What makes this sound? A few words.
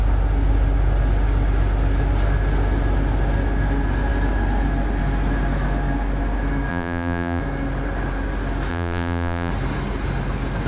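diesel locomotive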